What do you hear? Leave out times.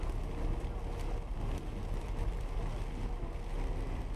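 Inside a car driving through heavy rain: a steady rumble of the engine and tyres on the flooded road, with rain and spray washing over the windscreen.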